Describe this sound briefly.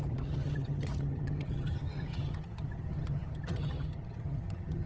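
Car interior noise while driving slowly: a steady low rumble of engine and tyres, with a few faint clicks and rattles.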